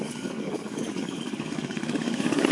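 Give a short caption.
Predator 212cc single-cylinder four-stroke engine of a quarter midget race kart running.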